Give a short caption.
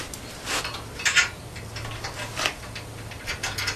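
Socket ratchet wrench clicking in repeated short bursts as bolts are turned, with pauses between and a few sharp knocks of metal tools.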